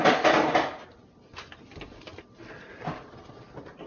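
Metallic foil ducting tape being handled on a sheet-metal duct: a short crinkling rustle of the foil near the start, then faint taps and rustles as it is pressed on.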